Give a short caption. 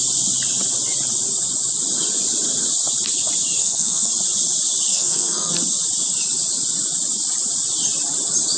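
Steady, high-pitched chorus of insects, with a couple of faint clicks.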